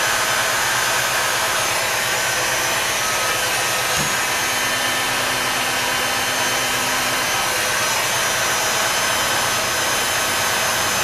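Electric heat gun blowing steadily, warming the solenoid connectors on a 5L40E transmission valve body, with a single small click about three and a half seconds in.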